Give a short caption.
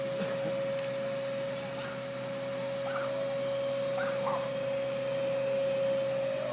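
Fire truck's aerial ladder at work.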